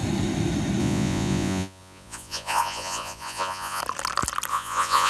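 A remote-canister camping gas stove burns with a steady low rush under a collapsible kettle for about two seconds. After a brief gap, hot water pours from the kettle into a plastic mug, trickling and splashing as it fills.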